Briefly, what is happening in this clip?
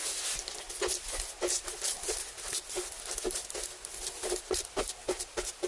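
Hands rubbing a dry spice rub into thick raw beef steaks on a wooden board: a gritty, scratchy rasp of seasoning against the meat.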